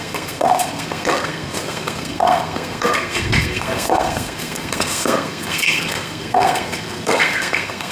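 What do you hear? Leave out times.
Pickleball paddles striking a plastic ball in a long rally of dinks.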